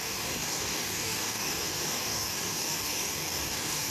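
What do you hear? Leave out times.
Boeing 737 jet engines running at taxi power as the airliner rolls in toward the gate: a steady, loud rumble and hiss with a faint thin high whine held throughout.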